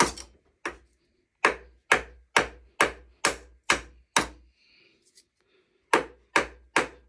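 Hammer blows on a laminated chainsaw bar clamped in a steel vise, driving the bar's layers apart. Two single strikes, then a steady run of blows about two a second, a pause of about a second and a half around the middle, and a second run near the end.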